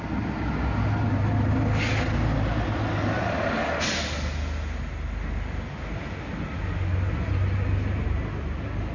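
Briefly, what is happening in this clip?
Vintage diesel buses running and pulling away, the engine note rising and falling with load, broken by several short sharp hisses of air brakes being released.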